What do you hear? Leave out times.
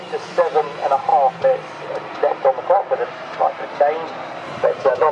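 Circuit public-address commentary: a man's voice talking almost without pause, with only short breaks.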